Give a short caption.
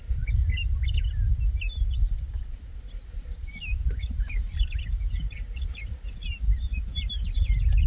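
Many small birds chirping, short quick notes scattered throughout, over a low rumble that rises and falls.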